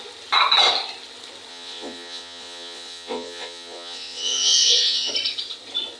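A wooden spoon stirs yogurt and tomato puree into fried onions in a metal cooking pot. There is a sharp knock of the spoon against the pot about half a second in, a few light taps, then a stretch of quick scraping and sizzling past the middle.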